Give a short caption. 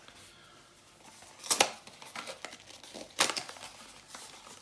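Plastic packaging crinkling and rustling as it is handled. There are a few sharp crackles.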